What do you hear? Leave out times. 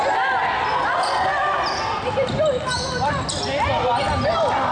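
Basketball game on a hardwood gym floor: many short sneaker squeaks and a basketball bouncing, mixed with voices of players and spectators calling out.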